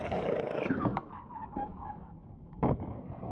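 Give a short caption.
Skateboard wheels rolling over paving slabs with a steady rumble, broken by a few sharp clacks of the board hitting the ground.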